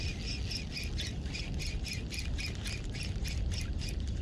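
A bird calling in a rapid, even series of short high notes, about five a second, stopping shortly before the end.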